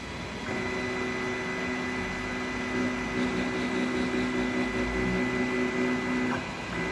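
Anet A8 3D printer running a print: its stepper motors whine in steady tones as the print head and bed move, starting about half a second in and pausing briefly near the end before resuming, over a steady hiss.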